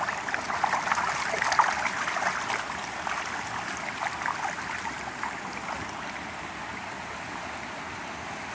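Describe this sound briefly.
Water running and splashing through concrete trout-farm raceways, a steady rushing wash.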